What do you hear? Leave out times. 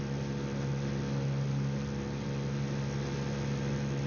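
Boat engine running steadily at a constant speed, with an even, unchanging hum.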